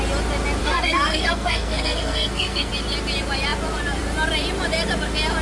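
A steady low rumble, with many quick, high chirping sounds over it and voices in the background.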